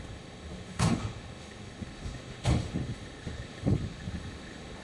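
A vehicle engine idling with a steady low rumble, broken by three sharp cracks: one about a second in, one near the middle, and a duller one a little later.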